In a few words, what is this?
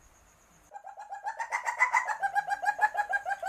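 civet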